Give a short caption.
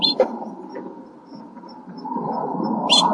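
House finches at the nest: short, sharp, high chirps scattered through, many in quick pairs, while the male feeds the begging nestlings. A low, noisy sound swells and fades in several stretches underneath.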